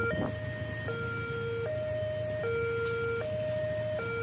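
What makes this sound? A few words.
level crossing alarm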